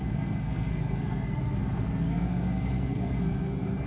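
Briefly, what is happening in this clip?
Car engine running, its pitch rising and falling a little as the sound grows steadily louder.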